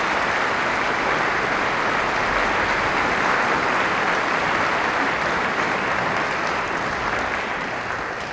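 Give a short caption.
Audience applauding.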